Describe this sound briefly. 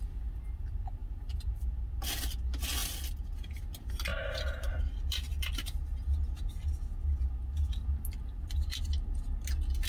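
Small plastic sachets of seasoning and sesame oil being torn open and squeezed into a paper cup of instant beef porridge.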